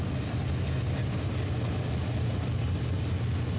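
A pack of dirt-track modified race cars running together at low speed, a steady, loud, low engine rumble.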